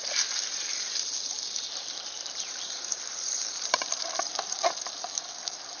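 Spelt patty sizzling steadily in hot fat in a small camping frying pan. A spatula gives a few light scrapes and taps against the pan, mostly in the second half.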